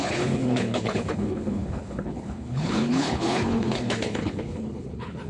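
Off-road SUVs driving past one after another, their engines running over a steady rumble and revving up twice, about three seconds apart, as they pull past.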